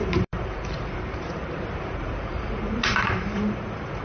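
Marinated raw chicken pieces handled and laid by hand into a metal pizza pan, with a quick cluster of sharp taps against the pan about two and a half seconds in. A steady high-pitched whine runs underneath.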